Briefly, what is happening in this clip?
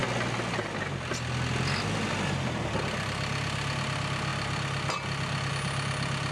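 2018 Cat D5K2 XL crawler dozer's diesel engine running.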